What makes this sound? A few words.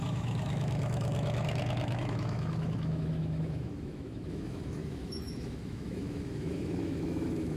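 car siren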